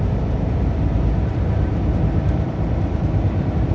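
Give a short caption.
Car driving at highway speed: a steady low hum of engine and tyre noise on the road.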